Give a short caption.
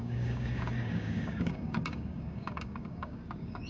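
Screwdriver turning a screw in the sheet-metal case of a PC power supply: a scattered run of small clicks and ticks as the tip works in the screw head.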